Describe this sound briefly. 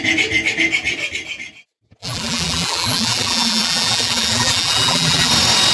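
A hand file rasping in rhythmic strokes across a spring-steel knife blade clamped in a vise.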